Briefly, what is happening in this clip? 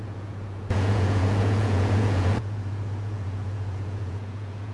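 Ceiling air-conditioning unit running as room noise: a steady low hum under a hiss.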